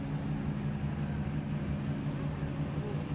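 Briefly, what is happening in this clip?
A vehicle engine running steadily at low speed, with an even low hum that holds the same pitch throughout.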